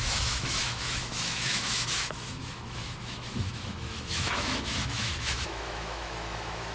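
Cloth rag rubbed quickly back and forth over a bare aluminum boat hull, wiping it down with lacquer thinner before coating: a rapid series of rough wiping strokes. The rubbing stops about five and a half seconds in, leaving a low steady hum.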